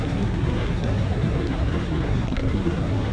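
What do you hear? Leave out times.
Steady loud noise inside an aircraft cabin in flight: the engines run and air rushes past the open jump door, without letup.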